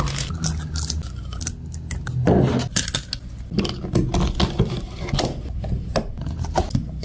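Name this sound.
plastic packaging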